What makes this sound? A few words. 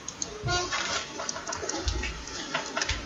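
computer mouse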